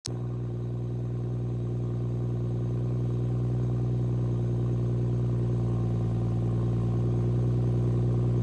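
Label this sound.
car exhaust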